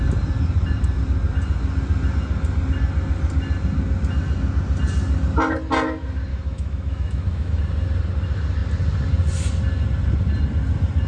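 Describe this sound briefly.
GE P42DC diesel locomotive pulling a passenger train out of a station.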